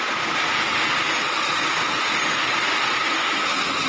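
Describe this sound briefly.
Heavy engine of the lifting machine running steadily, with a constant high whine over it, while a sling-hung stack of mild steel plates is lowered.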